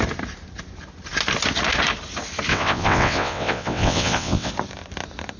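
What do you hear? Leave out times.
Paper instruction booklet pages being turned and handled.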